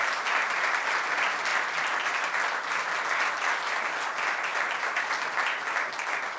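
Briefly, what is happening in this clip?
A large seated audience applauding steadily.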